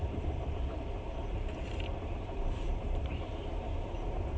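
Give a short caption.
Passenger train running at speed: a steady low rumble of the carriage and its wheels on the rails, heard at the carriage window.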